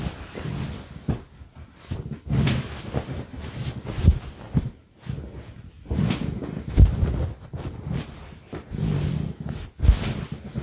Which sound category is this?
Sound effects > Objects / House appliances